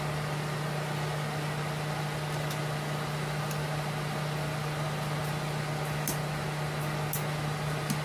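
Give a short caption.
Steady low hum under a constant hiss, with a few faint clicks from small phone parts being handled and pried apart.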